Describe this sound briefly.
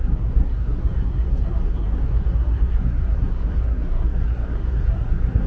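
Steady, deep engine rumble on a ro-ro ferry's vehicle deck.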